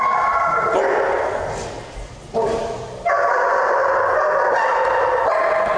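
A dog crying out in two long, drawn-out calls, the first starting just after the beginning and the second about halfway through, each lasting close to three seconds.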